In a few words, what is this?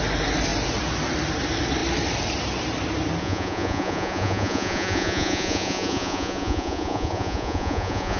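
snow scraping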